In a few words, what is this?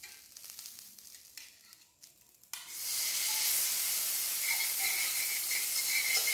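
frying food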